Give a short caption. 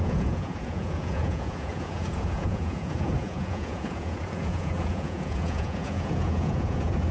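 Kubota DC105X combine harvester running steadily while harvesting rice: its diesel engine and threshing machinery make a constant loud low hum with a thin steady tone over it.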